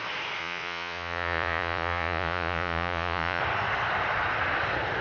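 Jet airliner engines running as a steady noise with no distinct tones. It grows louder and deeper about a second in.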